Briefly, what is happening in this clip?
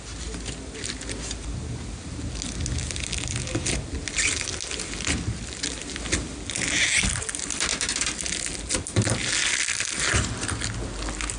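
Soft modelling clay being peeled and torn out of plastic heart-shaped molds, with tearing and crinkling noises and small clicks from the plastic being handled.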